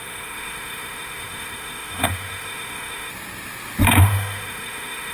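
Two knocks over a low, steady hiss: a light one about two seconds in and a much louder, heavier one about a second and a half later that dies away within half a second.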